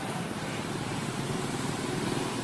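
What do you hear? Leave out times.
Motorbike road traffic going by.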